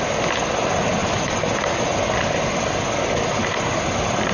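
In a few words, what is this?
cricket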